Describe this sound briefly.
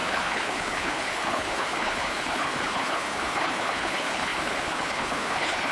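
Waterfall water rushing and splashing over rocks, a loud, steady rush that holds the same level throughout.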